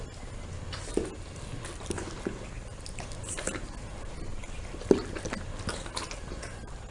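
Labrador retriever mother licking and chewing at her newborn puppy to clean it, giving irregular wet smacks and chewing sounds about once a second.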